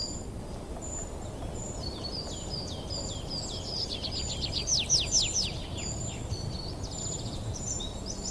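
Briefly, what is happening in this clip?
Many birds singing and calling together: a dense mix of quick chirps and rapid trills, over a steady low background rumble. The songs grow louder in bunches a few times.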